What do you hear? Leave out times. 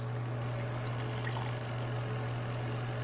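Electric makeup brush cleaner spinning a brush in a bowl of water: a steady motor hum under constant swishing and splashing of the churned water.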